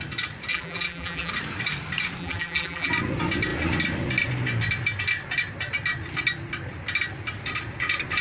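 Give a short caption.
Spokes of a motorcycle wire wheel being tightened on a truing stand: rapid, irregular metallic clicking and light ringing from the spoke wrench and spokes, over steady traffic noise.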